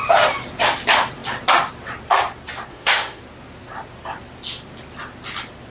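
A kitten making a run of short squeaks and fussing sounds in quick succession, mostly in the first three seconds, while its claws are being trimmed.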